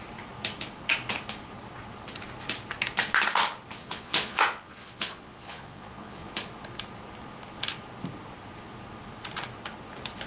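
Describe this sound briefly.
Plastic handle casing of an electric mosquito racket being pressed and snapped together by hand.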